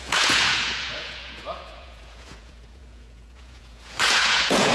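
Baseball bat hitting front-tossed baseballs, each a sharp crack with a long echo in a large indoor batting cage: one hit about a third of a second in, then near the end another hit followed half a second later by a second sharp impact.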